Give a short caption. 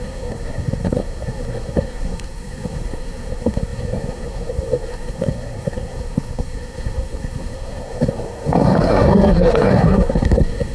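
Underwater sound picked up by a camera in its housing while snorkelling.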